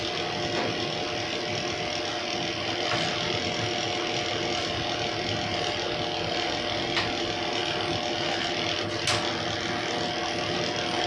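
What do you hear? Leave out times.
Corded electric pet clipper running with a steady hum as it shaves a small dog's coat.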